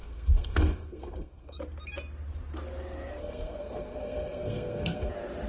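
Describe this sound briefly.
Robot vacuum cleaner being switched on: a few knocks and handling noises.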